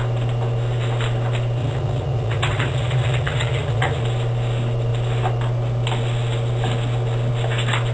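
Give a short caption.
A sheet of paper being folded and creased by hand, with scattered crisp rustles and crackles, over a loud steady low hum.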